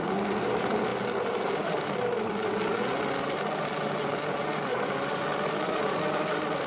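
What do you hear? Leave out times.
A Sinbo Super Blender's 1600-watt motor running continuously, its blades mincing frozen chunks of red meat in the jar into keema.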